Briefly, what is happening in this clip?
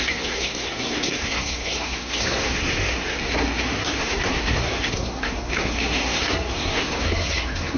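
Kitchen tap running a thin stream into a stainless steel sink, with a few short splashes and knocks as a fish is rinsed and handled under the water.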